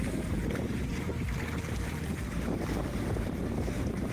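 Wind buffeting the microphone over sea water splashing and churning alongside a fishing boat.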